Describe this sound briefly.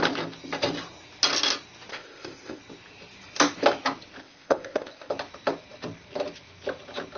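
Putty knife prying out the thin wooden strips that hold the glass in a clock case door: an irregular run of clicks, knocks and short scrapes of the metal blade against wood.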